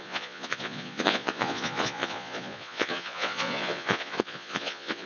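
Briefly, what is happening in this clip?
Steady rain falling on the water, a dense, irregular patter of separate sharp drop hits.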